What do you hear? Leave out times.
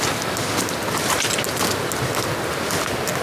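Footsteps and rustling while walking through bush undergrowth, with many scattered sharp clicks.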